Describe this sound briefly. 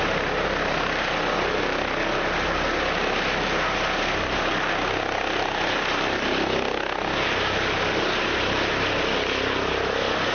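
Helicopter hovering low and manoeuvring in to land, its rotor and turbine running steadily, with a faint high turbine whine over the rotor noise.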